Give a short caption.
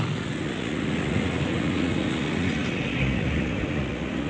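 Jet aircraft engines spooling up.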